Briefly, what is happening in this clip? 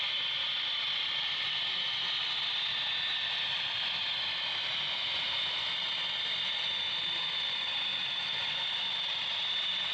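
HO-scale model diesel locomotives and freight cars running on the layout's track.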